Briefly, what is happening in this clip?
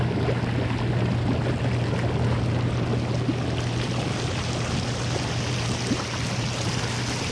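Snowmobile engine running at a steady speed while riding, a constant low drone under a continuous rushing hiss.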